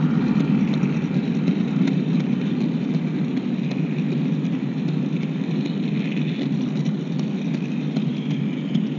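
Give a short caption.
OO gauge model cattle wagons rolling past on the track.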